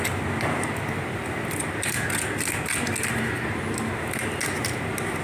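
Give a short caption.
Scissor point being twisted into a plastic bottle cap to bore a hole: irregular small clicks and scrapes of metal on plastic.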